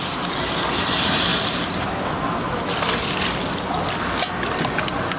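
Tap water running over seafood being rinsed for sashimi. It stops about two seconds in, leaving light clicks and knocks of handling.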